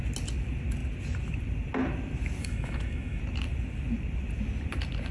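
Small clicks from handling a gel nail polish bottle, with one sharp knock about two seconds in as the bottle is set down on the table, over a low steady hum.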